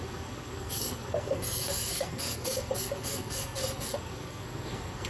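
Aerosol can of candle release spray hissing as it is sprayed into a candle mold: a short spray, then a longer one, then several quick short puffs.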